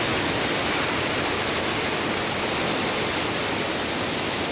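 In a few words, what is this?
rushing noise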